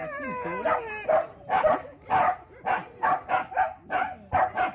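Leashed hunting dog barking rapidly and repeatedly, about two to three barks a second, after a high wavering whine in the first second. It is being worked up against a piglet in pig-hunting training, so this is a dog baying at its quarry.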